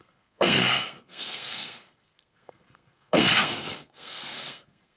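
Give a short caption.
A man grunting with effort on each rep of a heavy cable tricep pushdown top set.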